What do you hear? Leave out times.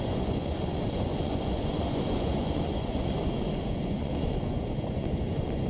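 Wind buffeting the microphone of a bicycle-mounted camera moving at speed: a loud, steady rumble with no let-up.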